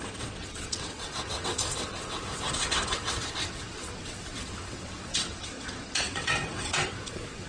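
Knife cutting through a crisp deep-fried ghughra pastry on a steel plate: faint crunching and scraping of the crust, with a few sharper clicks in the second half.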